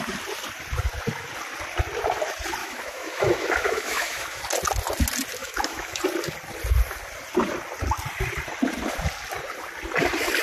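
Sea water lapping and splashing against the hull of a small inflatable boat, with irregular low thumps and scattered short clicks.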